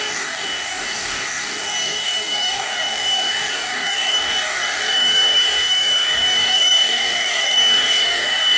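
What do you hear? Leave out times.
AGARO CV1079 handheld 12-volt car vacuum cleaner running steadily with a high motor whine, vacuuming sand and dirt off a rubber car floor mat.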